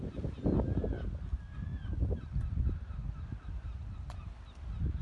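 Gusty wind buffeting the microphone with an uneven low rumble. Waterbirds call faintly several times, mostly in the first half.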